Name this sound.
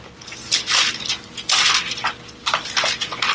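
page turning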